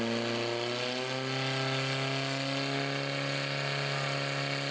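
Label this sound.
fire pump engine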